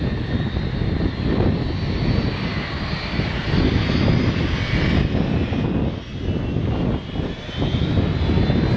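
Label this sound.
jet engine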